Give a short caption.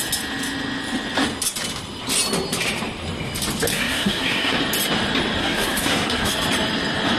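Electric rebar bending machine running with a steady whine, while steel rebar clanks against its turntable and pins as it is bent into triangular stirrups; sharp metal knocks come several times.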